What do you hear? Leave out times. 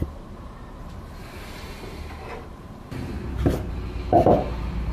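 A birch wood chest and its small metal hinges being handled on a wooden workbench: faint rubbing and a couple of small clicks.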